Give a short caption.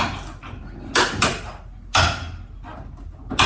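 Irregular sharp clicks and metallic knocks, about fifteen of them, from a click-type torque wrench being set and pulled on a bolt clamped in a bench vice.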